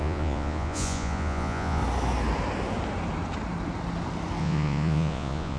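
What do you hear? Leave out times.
Road traffic passing on a street.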